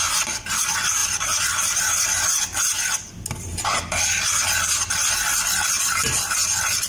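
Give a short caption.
A spoon stirring a thick mixture of cacao powder and hot coffee round a stainless steel saucepan, scraping steadily against the pan's base and sides.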